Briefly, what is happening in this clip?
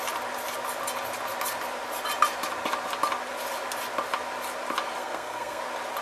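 Silicone spatula scraping thick cornbread batter out of a stainless steel mixing bowl into a cast iron skillet: faint soft scrapes and light clicks.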